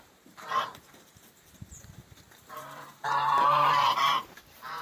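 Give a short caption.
White Chinese geese honking loudly in repeated bouts of calls.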